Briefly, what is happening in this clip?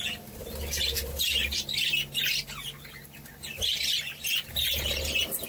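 A flock of budgerigars chattering and chirping, many birds at once in a dense, broken warble.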